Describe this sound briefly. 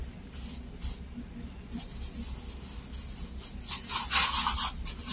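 Fingers and the side of a hand rubbing charcoal into sketchbook paper to blend the shading.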